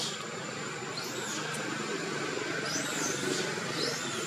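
Outdoor background ambience: a steady low murmur, with a thin steady high tone and several short high chirps about a second apart.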